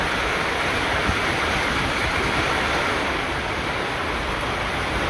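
Steady rain falling on a bare dirt yard and trees, an even hiss that holds constant.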